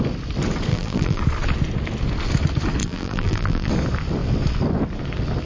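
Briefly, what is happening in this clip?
Wind buffeting the microphone of a mountain bike ridden fast downhill, with the tyres rolling over dirt and rock and frequent short clicks and rattles from the bike.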